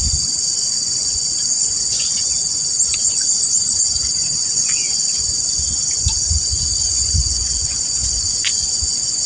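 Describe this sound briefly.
A steady, high-pitched chorus of insects chirring without a break. A few short clicks and soft knocks sound here and there over it.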